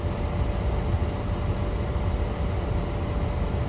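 Steady low rumble inside a parked car with its engine idling and the air-conditioning fan running, with a faint steady whine over it.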